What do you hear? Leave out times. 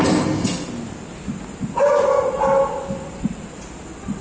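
A dog barking.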